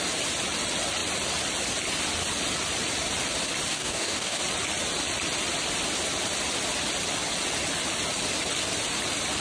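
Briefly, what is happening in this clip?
Heavy rain falling steadily onto paved ground, with water pouring off the roof eaves.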